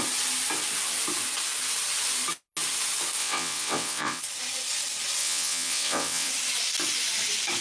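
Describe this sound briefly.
Sliced onions sizzling in oil in a stainless steel pan as they are stirred with a wooden spoon.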